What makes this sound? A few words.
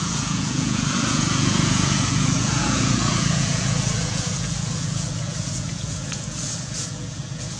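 vehicle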